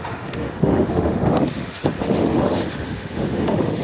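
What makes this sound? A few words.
wind noise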